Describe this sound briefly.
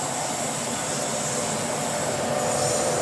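Heavy freight train led by SCT-class and CSR-class diesel locomotives rounding a curve, engines running under a steady squeal of wheel flanges against the rail.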